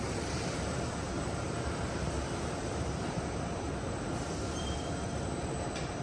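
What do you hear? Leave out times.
Rockwool sandwich panel production line running, its crawler-type double-belt press turning: a steady mechanical rumble with faint, steady high whines over it.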